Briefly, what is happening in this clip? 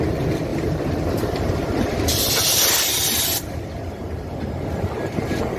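Indian Railways diesel locomotives passing at close range: a steady low engine rumble with the rolling of wheels on rail.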